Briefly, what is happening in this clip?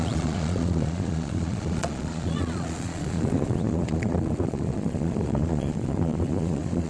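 Wind buffeting the phone's microphone in a steady, low rumble, over the wash of surf.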